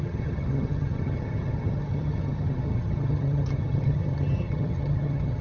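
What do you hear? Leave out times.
Steady low engine and road rumble of a car heard from inside its cabin while driving in city traffic.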